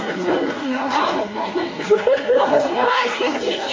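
Indistinct talking of several voices at once, in a large hall.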